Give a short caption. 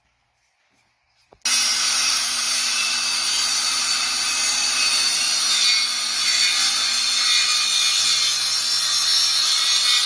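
Skilsaw 2.3 hp handheld circular saw cutting through a sheet of plywood.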